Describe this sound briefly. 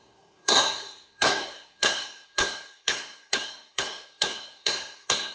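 Hammer tapping on a homemade half-inch-pipe driver, pressing the pickup tube into the body of a Melling high-volume oil pump. It makes a long series of sharp metallic taps, each with a short ring.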